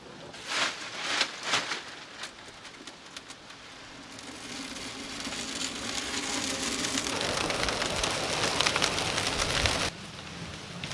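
Dry leaves rustling and crunching as an armful is pressed into a pit, then a dry-leaf fire catching and crackling, growing steadily louder. Near the end it drops suddenly to a quieter crackle.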